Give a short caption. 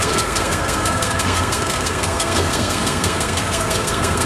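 Train running through a long railway tunnel, a steady loud rumble of wheels on rails with a low drone and a faint steady whine.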